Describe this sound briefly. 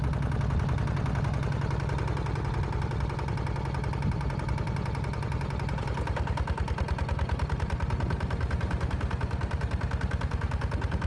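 Single-cylinder diesel engine of a HINOTA HG Gold 155 DI two-wheel walking tractor running with a rapid, even chugging.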